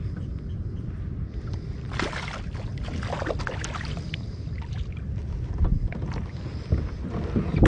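Water splashing and sloshing around a fishing kayak: several short splashes over a low steady rumble.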